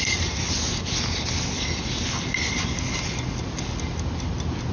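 A 104-year-old Omega pocket watch ticking faintly and evenly, about five ticks a second. Gloved fingers rub against the case for the first three seconds or so, with one small click about two and a half seconds in.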